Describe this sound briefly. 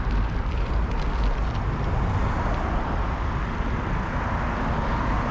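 Road traffic on a busy street heard from a bicycle riding through it.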